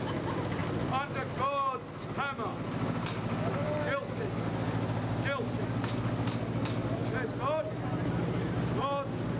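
Street traffic with a double-decker bus engine running, a steady low hum, under snatches of passing voices.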